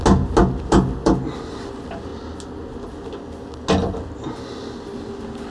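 Sharp metal clicks and knocks as the MicroARC 4 rotary table's chuck is loosened and the machined aluminum part is taken out. There are about five knocks in the first second and a half and one more about four seconds in.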